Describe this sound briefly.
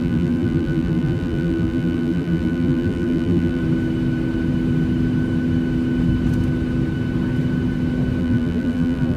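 Boeing 737-600's CFM56-7B jet engines at taxi power, heard inside the cabin: a steady low rumble with a constant engine whine.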